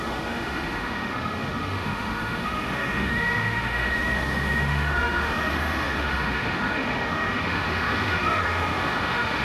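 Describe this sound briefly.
German two-tone sirens (Martinshorn) on an ambulance and a police car, each switching back and forth between two pitches out of step with the other, getting louder as the vehicles come closer. Traffic runs underneath.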